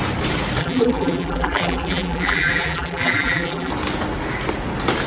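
Two short, distant crow caws over quiet room noise, with a single sharp click a little before them.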